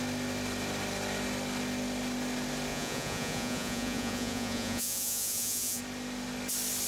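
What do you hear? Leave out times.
Gravity-feed paint spray gun hissing steadily as it sprays, over the steady hum of an air compressor.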